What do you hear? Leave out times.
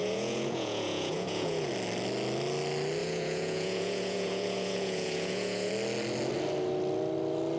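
Lifted mud truck on tractor tires revving its engine hard through a water-filled mud pit, the engine pitch climbing and dropping over and over, with a hiss of water and mud thrown up by the spinning tires.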